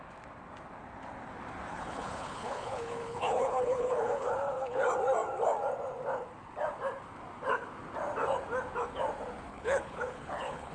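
Dog barking: a drawn-out cry about two and a half seconds in, then a run of short barks at about two a second, over rising background noise.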